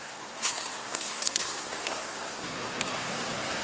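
Steady rush of shallow river water flowing over stones, released from the dam upstream, with a few light clicks and crackles about a second in.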